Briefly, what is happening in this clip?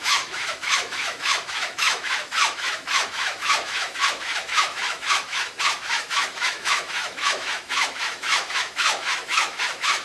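Straight razor being stropped on a fire hose strop.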